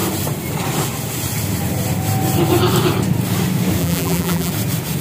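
Dry chopped straw and oilseed cake rustling and crackling as hands lift and turn it in a wooden feed trough, with a short goat bleat about halfway through.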